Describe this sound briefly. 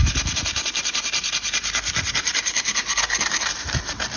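Stiff nylon-bristled brush scrubbing a small grimy diecast model part in a metal tray, in quick back-and-forth scratchy strokes.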